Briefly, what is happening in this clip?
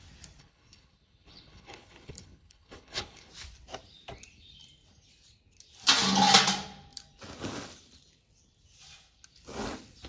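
Sun-dried fenugreek leaves crackling and rustling as a hand crumbles them on a cloth, in short repeated bursts.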